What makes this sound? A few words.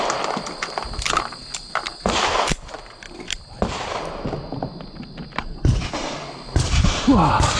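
pistol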